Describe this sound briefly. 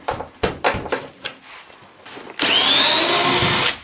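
Cordless drill/driver backing a wood screw out of a pine workbench top. A few light clicks and knocks come first.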